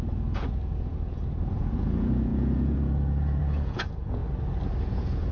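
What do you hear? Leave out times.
Jeep Wrangler Unlimited's engine pulling at low speed through soft, rutted dirt, revving up and easing off several times.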